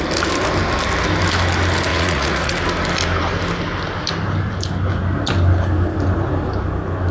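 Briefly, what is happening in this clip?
Close-up eating sounds: a person biting and chewing mouthfuls of raw leafy greens, with many short crisp crunches.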